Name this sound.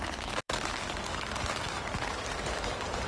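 rain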